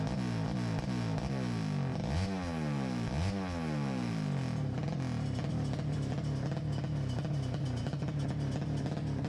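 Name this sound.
motorcycle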